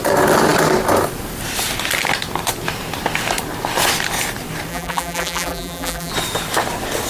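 Sheets of paper rustling and crinkling as they are handled, with light clicks and taps scattered through.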